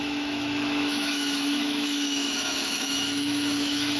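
Electric band saw running with a steady hum while its blade slices through a whole katla fish.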